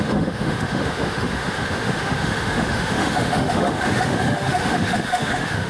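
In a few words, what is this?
bicycle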